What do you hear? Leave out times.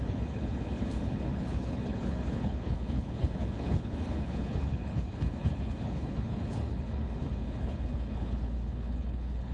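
Airbus A320 engines at takeoff thrust heard from inside the cabin: a loud, steady rumble with faint steady whining tones over it, and jolts from the wheels on the runway during the takeoff roll.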